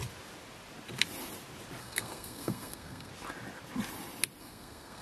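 Soft handling rustles and a few sharp little clicks from a stiff wire being bent by hand and fitted against the steering column as a horn-contact bracket.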